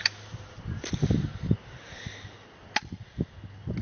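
Airsoft pistol firing three sharp shots: one near the start, one about a second in and the loudest about three seconds in. A low rumble runs between the first two shots.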